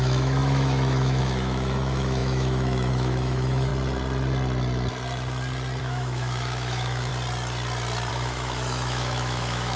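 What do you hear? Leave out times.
Diesel tractor engine running hard at high revs, its pitch sagging and recovering.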